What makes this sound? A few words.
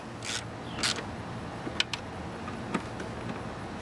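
bolts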